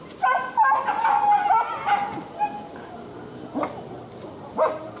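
Hunting dogs whining and yipping while held back on the lead, eager to be let loose on the chase. The calls are dense for the first couple of seconds, then thin out to two single yelps near the end.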